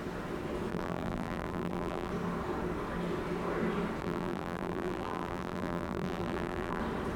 Abbaye de Clairefontaine, Arlon, België - Clairefontaine Crypt
Sound of the source Saint Bernard as heard from the crypt of the abbaye de Clairefontaine.
Arlon, Belgium, 11 February 2019, 13:01